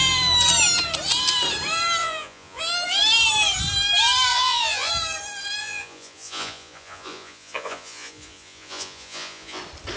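Several cats meowing in quick succession, with short, high, overlapping meows that die away about five and a half seconds in, leaving a few faint clicks.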